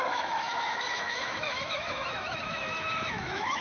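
Electric motor whine of a large 12S Fine Design Marine Snack Attack RC racing catamaran running at speed, over the hiss of its hull and spray on the water. The pitch holds high, sags about three seconds in, then climbs again near the end as the throttle comes back up.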